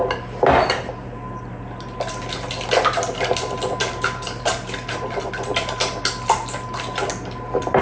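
Wire whisk beating an egg, milk and sour cream mixture in a glass bowl: quick, light clicks and scrapes of the whisk against the glass, several a second. A single louder knock comes about half a second in.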